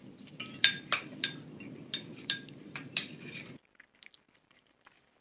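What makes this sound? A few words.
chopsticks on dish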